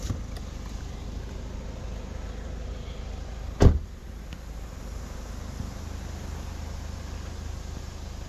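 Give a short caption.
Car doors of a Kia Morning hatchback being handled.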